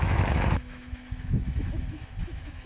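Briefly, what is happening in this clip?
Radial aircraft engine running loudly and steadily with a rapid, rough beat.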